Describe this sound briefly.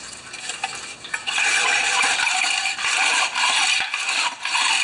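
Mower recoil starter being swished and scrubbed by hand in a shallow metal pan of liquid.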